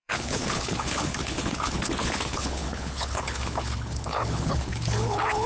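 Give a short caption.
A flock of backyard hens with a rooster clucking and pecking at cantaloupe.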